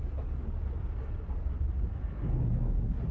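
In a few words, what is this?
motorboat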